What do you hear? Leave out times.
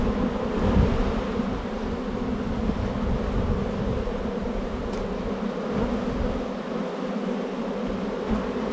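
Honeybees from an open Langstroth hive, buzzing in a steady low hum: the settled sound of a queenright colony.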